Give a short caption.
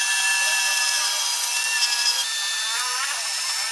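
Flexible-shaft rotary tool running at high speed with a steady high whine, sanding and grinding into wood with a drum bit.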